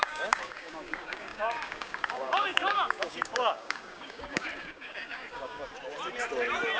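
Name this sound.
shouting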